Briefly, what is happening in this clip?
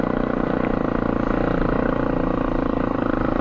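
Engine of a three-wheeled ATV being ridden at low speed over dirt and gravel. It runs steadily.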